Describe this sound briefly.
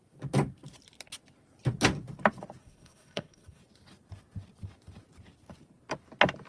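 Plastic ink-pad cases being opened and shut, and a silicone stamp being inked and pressed onto card on the desk: a scattered run of clicks, taps and knocks with short quiet gaps between.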